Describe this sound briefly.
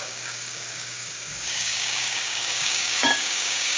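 Food sizzling steadily in a hot oiled nonstick frying pan as chopped aromatics and bread crumbs are stir-fried, with a few sharp taps of the wooden spatula and chopsticks against the pan.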